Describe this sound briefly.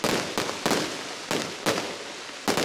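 Aerial firework shells bursting in a steady, irregular barrage: sharp bangs, often two to four in quick succession, each trailing off in an echo.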